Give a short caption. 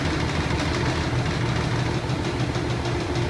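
Home-built magnet-coupled crankshaft mechanism with heavy flywheels running steadily, driven by a small electric motor: a steady mechanical hum with a fast, even rattle.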